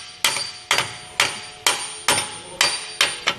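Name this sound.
hammer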